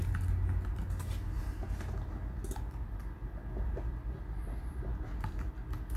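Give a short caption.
Scattered clicks of a computer keyboard and mouse over a steady low hum.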